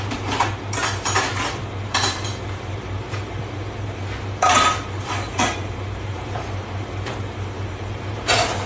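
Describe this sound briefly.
Dishes and stainless steel pans clattering in irregular bursts as they are handled and stacked into dish racks, over a steady low machine hum.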